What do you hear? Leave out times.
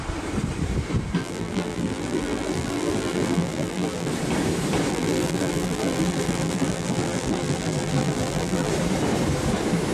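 Royal Mail Class 325 electric postal multiple unit passing through the station, a steady rumble of wheels on rail with clicks as the wheels cross rail joints.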